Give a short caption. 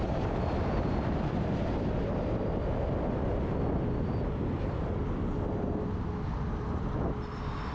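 Steady wind rush over the microphone of a rider at speed on an electric motorcycle, with a faint whine that rises and falls a few times.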